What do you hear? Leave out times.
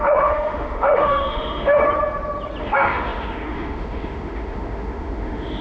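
West Siberian laika barking.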